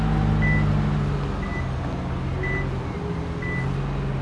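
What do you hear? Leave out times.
Engine of a Kirow Slag Taurus slag pot carrier running while it manoeuvres, its revs rising and falling.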